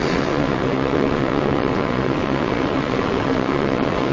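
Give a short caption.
Steady road and engine noise inside a moving car's cabin: tyre rumble and the engine running at an even cruising speed.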